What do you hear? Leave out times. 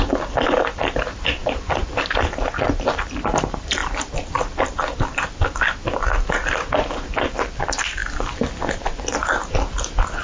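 Close-miked eating of a soft cream-filled bagel sandwich: repeated bites and chewing with wet mouth sounds and many short sharp clicks, picked up by a clip-on microphone near the mouth.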